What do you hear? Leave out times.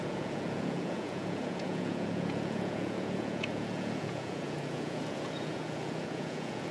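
Steady rushing of surf breaking on a pebble shore.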